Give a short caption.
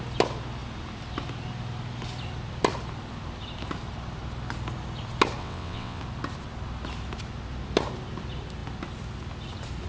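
Tennis racket striking the ball in a baseline rally.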